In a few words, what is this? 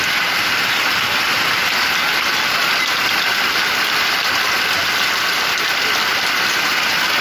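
rain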